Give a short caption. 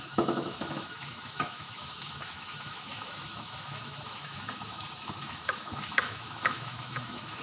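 Sliced bawang sumenep deep-frying in a large wok of hot oil: a steady bubbling sizzle with scattered crackles and pops.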